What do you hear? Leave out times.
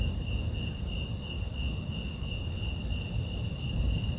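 Chorus of crickets.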